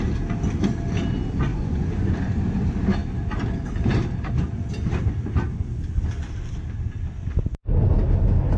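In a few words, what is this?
trolley car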